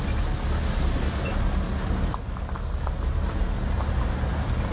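Vehicle driving slowly on a rough dirt and gravel track: a steady, loud low rumble of engine and tyres, with a few light clicks a little past halfway.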